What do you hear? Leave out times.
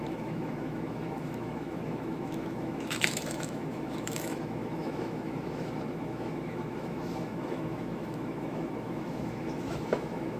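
Pringles potato crisps being bitten and chewed, with a few short, sharp crunches spread through a steady background hum.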